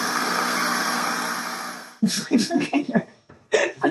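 Steady television static hiss with a faint buzz in it, fading out about two seconds in. Then short bursts of voices and laughter.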